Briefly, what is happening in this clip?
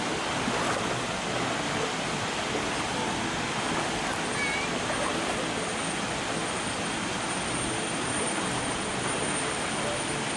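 Shallow, rocky river running over and between boulders: a steady, even rush of flowing water.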